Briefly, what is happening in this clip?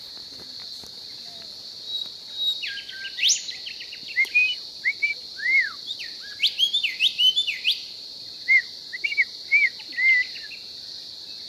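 Forest birds calling: clusters of short arching chirps and a few quick, sharply rising whistles, over a steady high-pitched insect drone.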